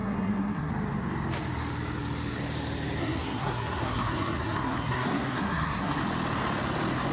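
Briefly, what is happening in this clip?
Old Scania truck's diesel engine running steadily, its note said to sound like a plane.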